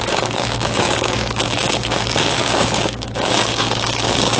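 Plastic packaging around diamond-painting drill bags crinkling and rustling as it is handled, in a dense run of crackles that pauses briefly a little after three seconds in.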